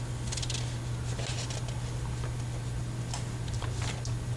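Sheets of paper being handled and shuffled, giving a few short rustles and sharp crackles, over a steady low hum in the room.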